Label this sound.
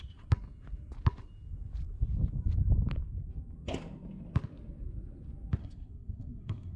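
basketball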